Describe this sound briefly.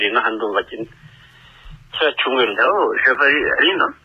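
Speech only: a person talking with the top end cut off, as over a radio.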